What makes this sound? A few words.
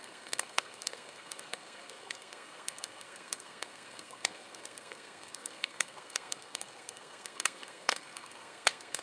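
fire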